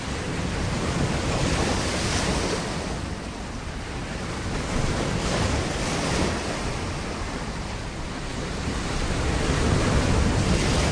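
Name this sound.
ocean waves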